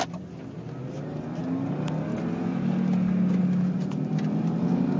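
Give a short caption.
BMW E46 rear differential whining inside the cabin, very loud.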